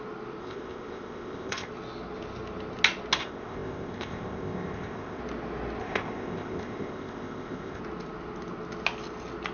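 A few light plastic clicks and taps as the dial faces of a VW Fox instrument cluster are handled and lifted off, the sharpest two close together about three seconds in, over a steady background hum.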